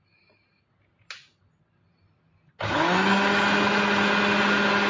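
Sparrow electric mixer grinder switched on a little over halfway in, its motor starting abruptly and running at a steady high speed as it grinds boiled tomatoes and onion into a paste. Before it starts, a single sharp click.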